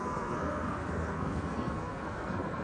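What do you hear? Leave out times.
Outdoor traffic noise: a steady wash of passing vehicles.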